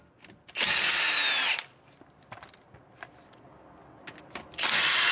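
Cordless impact wrench running on a car's wheel lug nuts in two bursts of about a second each, its pitch falling slightly during each burst. Light clicks come between the bursts.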